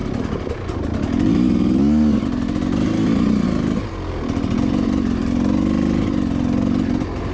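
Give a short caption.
Dirt bike engine running at low speed, the throttle opened and eased off in short bursts.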